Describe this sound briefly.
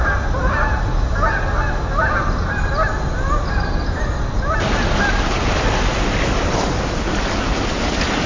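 A flock of birds calling over and over, many short overlapping calls.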